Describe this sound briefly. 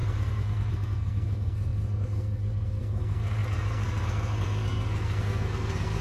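Taiga Varyag 550 snowmobile engine running steadily.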